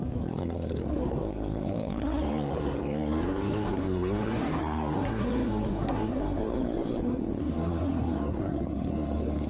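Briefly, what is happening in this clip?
Yamaha Raptor 700R's single-cylinder four-stroke engine with an aftermarket Monster exhaust, heard from the rider's seat while riding trails; the engine pitch keeps rising and falling as the throttle is worked and the gears change.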